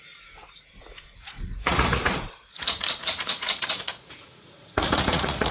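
A locked aluminium-framed sliding glass door being rattled hard by its handle. There are three bouts of clattering; the middle one is a rapid run of sharp knocks, about eight a second.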